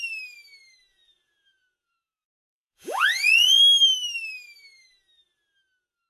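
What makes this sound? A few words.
whistle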